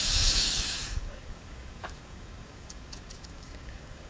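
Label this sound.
blowing through straw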